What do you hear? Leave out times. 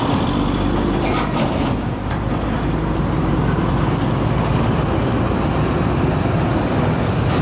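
Matador ME210LC-1 crawler excavator's diesel engine running steadily under load as it digs, with road traffic in the background.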